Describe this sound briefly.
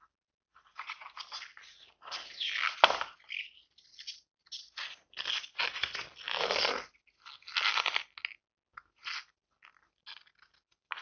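Paper and cardboard rustling and sliding as a phone box's card inserts and a folded warranty booklet are handled, in short bursts with silent gaps between.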